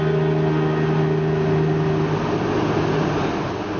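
String quartet of two violins, viola and cello holding a long sustained chord, which stops about two seconds in. A steady noise without any tones follows to the end.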